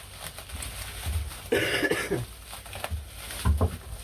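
Bubble wrap and plastic packing crinkling as it is cut with scissors and pulled off a prop, with one short burst of a person's voice about two seconds in.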